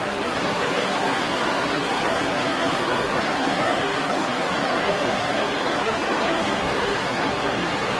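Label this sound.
ocean surf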